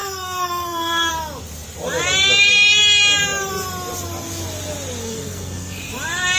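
Cats yowling at each other in a face-off: long, drawn-out threat yowls. One fades out about one and a half seconds in, a second starts at about two seconds and falls in pitch, and a third begins near the end.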